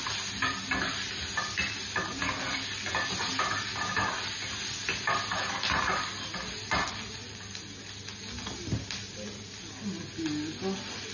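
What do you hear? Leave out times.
Sliced onions sizzling in a small frying pan over a portable gas burner.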